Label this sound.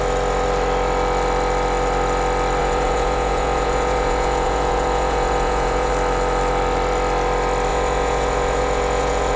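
air compressor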